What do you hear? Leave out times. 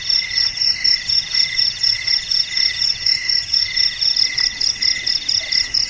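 Night chorus of crickets and other insects, several calling at once at different pitches.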